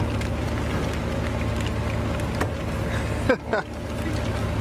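A bison herd walking on an asphalt road: scattered hoof clicks over a steady low motor rumble. About three and a half seconds in comes a short cry that falls in pitch.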